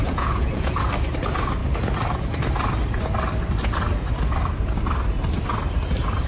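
Horse cantering on a sand arena: hoofbeats in a steady rhythm of about two strides a second.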